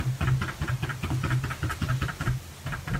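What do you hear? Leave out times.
Makeup wedge sponge pouncing acrylic paint through a plastic stencil.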